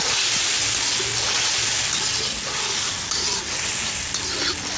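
Blended chili and lemongrass mixture sizzling as it is stir-fried in hot oil in a wok, being cooked down into a thick paste. The hiss swells and fades as it is stirred, with a few short sharp clicks.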